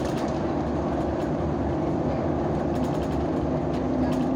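Engine and road noise of a moving bus, heard from inside: a steady low drone with a constant hum.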